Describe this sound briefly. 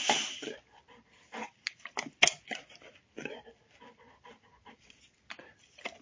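A large dog's faint mouth noises: a scatter of short wet clicks and smacks.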